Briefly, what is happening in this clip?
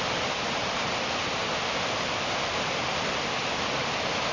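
Potomac River rapids at Great Falls in high water: whitewater pouring over and around rocks in a steady, loud rush.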